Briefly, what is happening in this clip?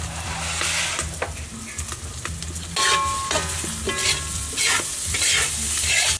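Metal spatula scraping and stirring rice grains in a hot steel wok, the rice sizzling as it fries.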